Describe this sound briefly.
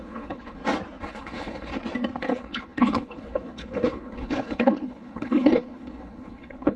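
Close-up eating sounds of a milk-tea dessert soup with purple rice and glutinous rice balls: repeated wet sips and slurps from a ceramic spoon, and sticky chewing smacks in an irregular run.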